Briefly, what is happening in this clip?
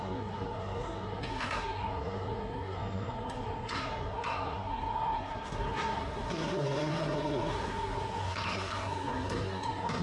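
Lely Vector overhead feed grabber running on its gantry with a steady electric-drive whine and low hum, broken by a series of sharp metallic clanks. It is dropping a grab of forage into the feeding robot's mixing bin.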